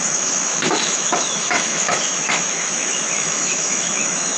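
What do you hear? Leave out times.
Hand hoe chopping into soil as a field is dug by hand.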